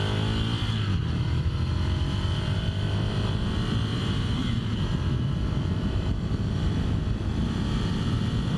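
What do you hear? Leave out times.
Ducati Scrambler Desert Sled's air-cooled 803 cc L-twin pulling uphill under throttle.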